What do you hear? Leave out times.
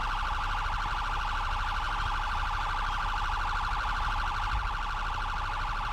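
Police car siren sounding in a fast, steady warble, with low road and engine rumble underneath as the car slows to a stop.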